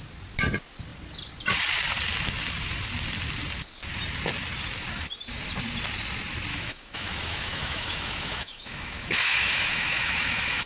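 Food sizzling in oil in a hot wok: chopped onion, garlic, tomato and chili frying, with a steady hiss that cuts out briefly several times. Near the end the sizzle flares louder as raw pork goes into the pan. A single knife chop on the wooden block is heard just before the frying starts.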